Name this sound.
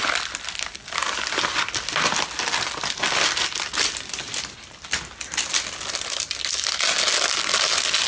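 plastic bag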